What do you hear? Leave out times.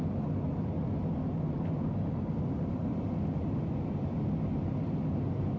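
Boeing 747-8 cabin noise in flight: a steady loud rush of jet engine drone and air past the fuselage.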